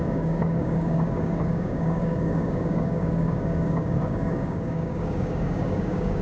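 Gornergrat Railway's electric rack train running, heard from inside the car: steady rolling noise under a constant low hum, with a few faint ticks.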